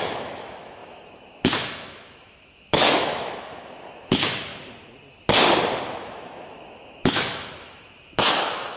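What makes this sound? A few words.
firework cake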